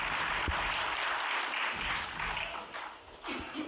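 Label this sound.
applause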